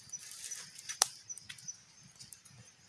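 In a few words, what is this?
knocks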